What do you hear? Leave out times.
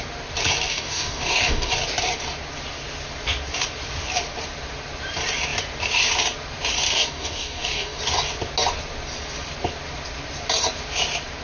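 Hands mixing and kneading a crumbly coconut and milk-powder mixture in a stainless steel bowl, with irregular clinks and scrapes against the metal bowl as it is worked toward a dough.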